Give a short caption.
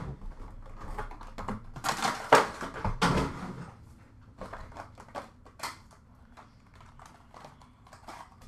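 Hands unwrapping and opening a sealed hockey trading-card box: plastic wrap crinkling, the cardboard box and its contents being handled, with scattered small clicks and taps.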